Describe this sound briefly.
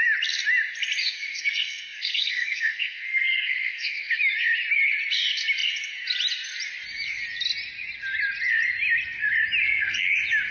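A dense chorus of small birds chirping and twittering: many quick, high, overlapping chirps, each rising or falling in pitch, thin with no low end.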